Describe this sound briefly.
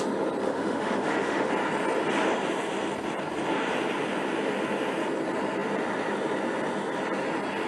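Handheld gas blowtorch flame running steadily against an aluminium scooter crankcase, heating it for the crankshaft fitting.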